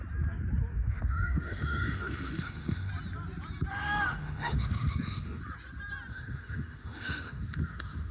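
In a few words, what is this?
soccer ball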